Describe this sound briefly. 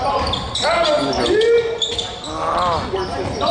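Basketball bouncing on a hardwood gym floor during play, with players' voices calling out over it, echoing in a large gym.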